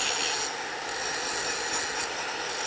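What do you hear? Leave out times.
Angle grinder with a grinding disc grinding steel tack welds flat on steel plate: a steady high whine with grinding hiss.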